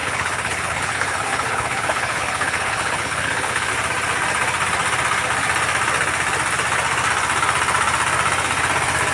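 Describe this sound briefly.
Walk-behind power tiller's single-cylinder diesel engine running steadily under load as its rotary tines churn the soil.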